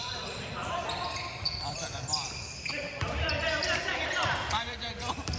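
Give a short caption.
Basketballs bouncing on an indoor court floor as players dribble during a game, echoing in a large sports hall, with players' voices calling out over it.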